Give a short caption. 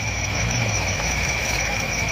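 Crickets chirping steadily in a field at night, with a low hum underneath.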